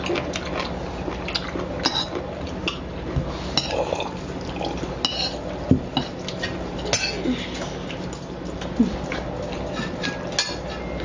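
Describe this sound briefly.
Metal forks and spoons clinking and scraping against ceramic bowls while eating, in short irregular clicks throughout, over a steady low hum.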